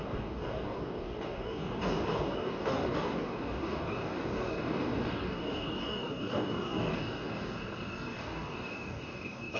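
New York City Subway F train arriving into a station: a loud, steady rumble of wheels on rail, with high steady squeals from the wheels that grow stronger and multiply as it pulls in, and a few sharp clanks.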